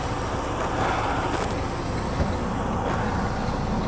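Semi-truck diesel engine running steadily, heard from inside the cab.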